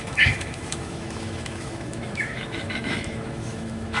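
Outdoor background noise with a steady low hum, a soft thump about half a second in, and two short high chirps, the first with the thump and the second past the middle.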